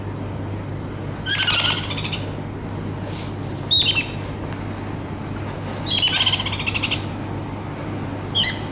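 Small pet bird chirping: two longer rapid chattering calls and two short single chirps, spaced a couple of seconds apart.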